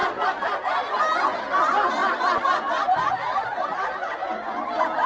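Sitcom audience laughter: many people laughing together in a steady wash.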